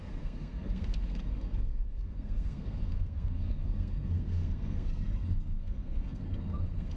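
Sedan driving on a rough road, heard from inside the cabin: a steady, loud low rumble of road and engine noise, a little louder from about one and a half seconds in.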